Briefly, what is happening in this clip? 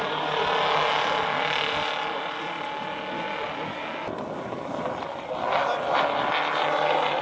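The four engines of a giant radio-controlled B-29 scale model droning in flight, a steady multi-engine hum that gradually fades as the plane flies away.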